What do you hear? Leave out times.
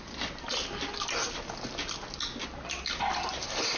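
Close-miked eating sounds from people eating braised pork knuckle: chewing and mouth smacks with many short clicks and taps scattered throughout, fairly quiet.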